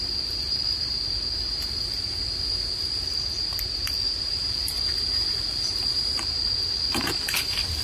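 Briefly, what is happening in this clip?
Steady high-pitched insect drone, with a few sharp clicks and snaps as small round fruits are pulled from their stalks and peeled by hand.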